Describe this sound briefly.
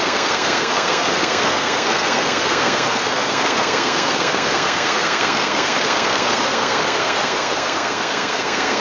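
Small mountain forest creek flowing over rocks in low cascades: a steady, even rush of water.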